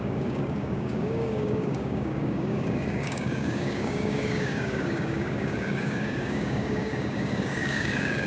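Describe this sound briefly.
Toy remote-control car's electric motor whining, its pitch rising and falling again and again with the throttle as the car drifts on a hard floor, over a steady low hum.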